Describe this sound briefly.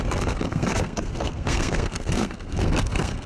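Typhoon-force wind buffeting the microphone in irregular gusts, over heavy surf breaking against sea cliffs.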